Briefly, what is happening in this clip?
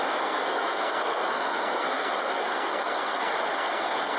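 Carbon River, a silty glacial meltwater river in spate, rushing over a stony bed through whitewater rapids. It makes a loud, steady rush of water with no let-up.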